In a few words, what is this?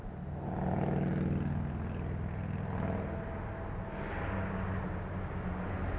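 car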